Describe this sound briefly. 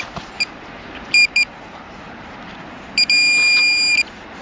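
Metal detector sounding off on a buried target.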